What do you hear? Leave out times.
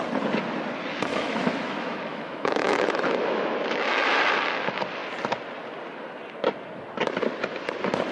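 Fireworks display.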